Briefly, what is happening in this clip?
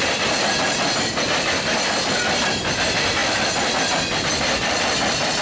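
Steel coal gondola cars of a freight train rolling over a railroad diamond crossing, their wheels pounding across the crossing in a loud, continuous clatter with scattered sharper knocks.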